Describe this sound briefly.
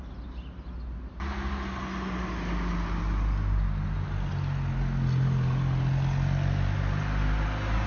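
A car driving past on a street.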